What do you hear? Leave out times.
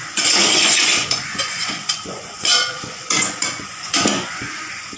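Metal slotted spatula scraping and clanking against a steel kadai as greens and crabs are stirred, in irregular bursts.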